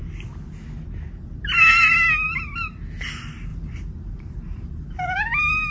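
A five-month-old baby's high-pitched squeals: a loud one about one and a half seconds in, then a second squeal near the end that rises in pitch, with soft breathy sounds between.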